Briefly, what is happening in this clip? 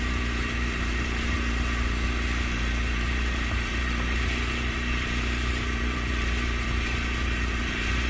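Yamaha outboard motor running steadily at trolling speed, a constant low drone, with the wake's water rushing and hissing close by.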